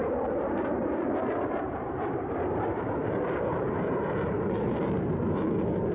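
Loud, steady roar of an F-35A's single Pratt & Whitney F135 jet engine in afterburner as the fighter flies a display pass, with a ragged crackle riding on it.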